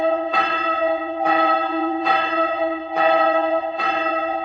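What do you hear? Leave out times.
A bronze church bell swinging in its tower.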